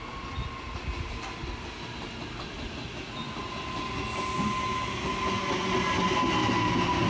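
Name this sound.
train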